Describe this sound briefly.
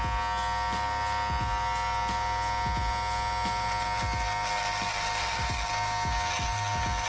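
Brio Beardscape electric beard trimmer, fitted with its zero blade, running with a steady high hum while it cuts beard hair along the chin line, with light crackles of the blade on the hair.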